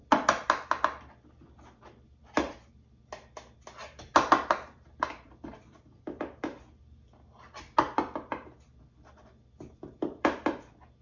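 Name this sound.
knife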